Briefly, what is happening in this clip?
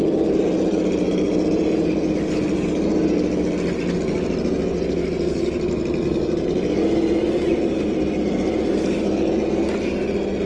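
Electric motor and gearbox of a Traxxas TRX-4 Defender radio-controlled scale crawler whining steadily as it climbs the wooden ramps, the pitch shifting a few times with the throttle.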